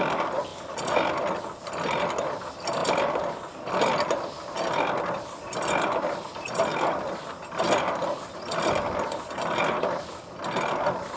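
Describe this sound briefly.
Semi-trailer landing gear being hand-cranked up in high gear.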